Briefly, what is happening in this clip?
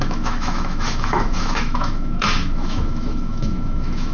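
Handling noises as a hockey card box is opened and its cards are taken out and set down on a glass counter: about six separate clicks and taps spread out, with quiet between them.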